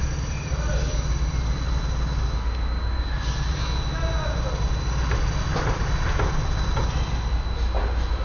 Elgar Road, Reading, UK - Construction site building sounds
The continuing progress of 112 new homes being built across the river from where i live. Sony M10 with custom made boundary device using a pair of Primo omni mics.
July 2018